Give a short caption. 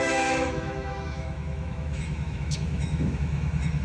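CSX freight diesel locomotive's air horn sounding three blasts (short, long, short) over the steady low rumble of the locomotive diesel engines as the train pulls out.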